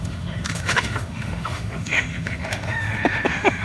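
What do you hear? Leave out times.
Backyard chickens, a mixed flock of hens and young birds, clucking as they forage.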